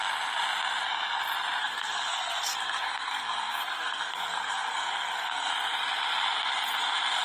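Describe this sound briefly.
Static hiss from a Danita 86 six-channel walkie-talkie's speaker.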